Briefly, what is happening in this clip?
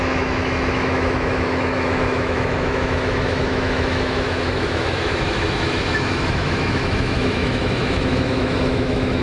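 Massey Ferguson 7480 tractor's six-cylinder diesel running steadily under load while it pulls a potato planter and front power harrow through the soil.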